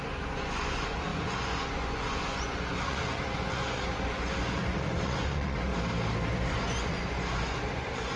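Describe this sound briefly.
Diesel engine of an Iveco side-loader garbage truck running as the truck manoeuvres slowly.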